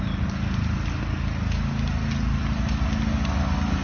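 A steady low engine drone of a running motor vehicle, with footsteps in sandals on a paved path clicking roughly once or twice a second.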